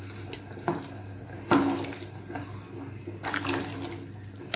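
Wooden spoon stirring rice, vegetables and water in a pressure cooker pot: wet sloshing with a few knocks of the spoon against the pot, the loudest about two seconds in, over a low steady hum.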